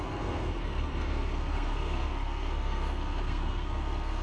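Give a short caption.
School bus diesel engine running loud.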